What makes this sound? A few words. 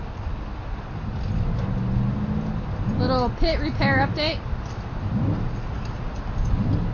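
hand tools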